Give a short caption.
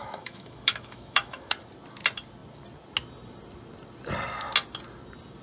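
Metal hand tools clicking and clinking as a wrench loosens the 12 mm bolt on the back of an alternator.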